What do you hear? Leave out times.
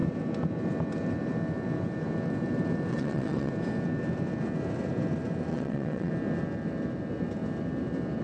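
Airbus A320's jet engines spooling up to takeoff thrust, heard from inside the cabin.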